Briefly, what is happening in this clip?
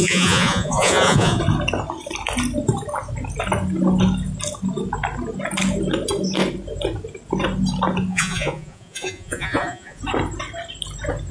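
Eating sounds: chewing and lip smacks.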